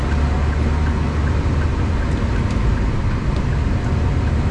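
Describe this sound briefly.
A car being driven along a road: a steady low rumble of engine and tyres, with a few sharp clicks scattered through it.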